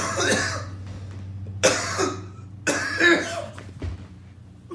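Husky giving three short, raspy, cough-like barks in quick succession, then a brief whine near the end.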